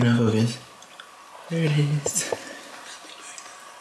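A man's voice: two short, quiet spoken phrases, the first right at the start and the second about a second and a half later.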